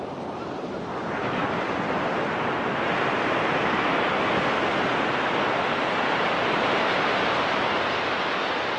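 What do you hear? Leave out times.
Ocean surf breaking and washing up the beach: a steady wash that swells with each breaking wave.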